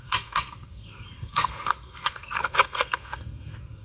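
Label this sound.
toy gun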